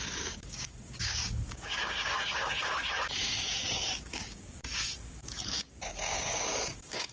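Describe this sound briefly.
Close-miked paper-crafting sounds: tape stickers lifted off their backing with tweezers, cut on the backing sheet with a craft knife, and smoothed onto journal paper by hand. They come as a run of short scrapes and rustles with brief pauses between them.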